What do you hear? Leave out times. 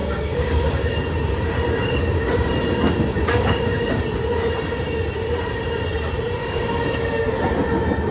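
Freight train of tank cars rolling past at close range: a steady rumble of steel wheels on rail, with a continuous wheel squeal and a few sharp clacks as wheels cross rail joints.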